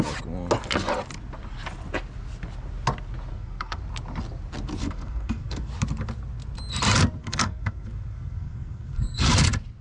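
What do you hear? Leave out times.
Hand tools working on the master cylinder's mounting nuts: scattered metal clicks and taps from a socket wrench and extension, with several louder clanks, over a steady low hum.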